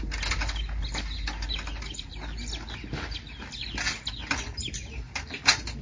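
Metal clicks and knocks from the folding steel frame of a portable braai as its parts are pushed together and folded up, with a sharper knock near the end. Birds chirp in the background over a low steady rumble.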